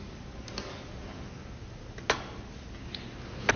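A few faint, sharp clicks from a laptop, spread out over a few seconds, as text is entered into a web form.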